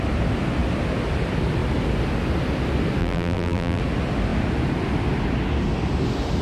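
Victoria Falls running in a steady, loud rush of falling water and spray: a wall of sound with no let-up.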